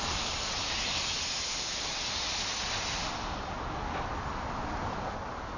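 Industrial tank steam locomotive letting off steam in a steady hiss for about three seconds, which then dies away.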